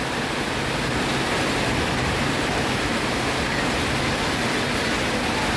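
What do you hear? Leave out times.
Heavy rain pouring down in a steady, dense hiss, at full strength again after a brief lull.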